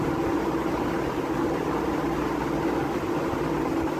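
A steady mechanical hum with a constant low droning tone under a hiss, typical of a running machine such as a fan.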